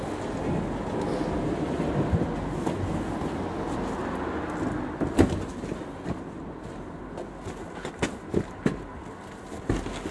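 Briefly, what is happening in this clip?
Large plastic wheeled bin rolled across a concrete barn floor.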